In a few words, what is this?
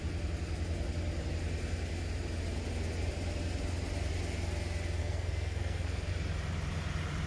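truck engine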